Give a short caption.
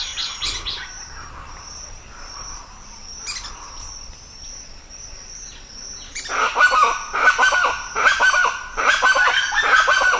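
Birds chirping and calling over a steady high insect trill, with a few short trilled phrases.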